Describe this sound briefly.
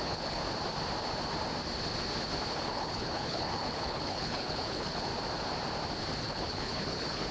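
Husky A-1C light aircraft in cruise flight: steady rush of wind and engine noise, with a steady high-pitched whine over it.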